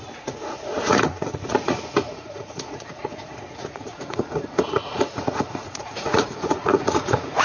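Hands twisting and handling plastic and rubber parts under a washing machine's spin-dryer, close by: irregular clicks, knocks and scraping, with a short rising squeak near the end.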